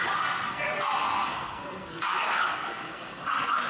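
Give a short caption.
Staffordshire Bull Terriers playing tug.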